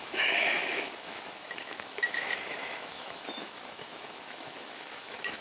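Small scraping and squeaking of a thin metal pick prying a perished, brittle rubber seal off the end of a chrome motorcycle coolant pipe, with one sharp metallic click near the end.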